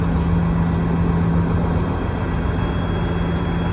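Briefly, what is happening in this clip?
Cummins ISC 8.3-litre turbo diesel of a 2008 Sterling LT8500 dump truck running steadily while its hydraulic hoist raises the dump bed.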